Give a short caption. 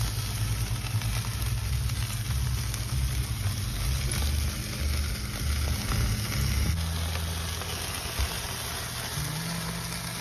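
Chicken barbecue skewers sizzling on a grill over hot charcoal: a steady, even hiss.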